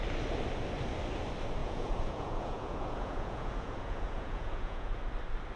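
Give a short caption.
Ocean surf breaking, a steady noisy wash of waves with wind rumbling on the microphone.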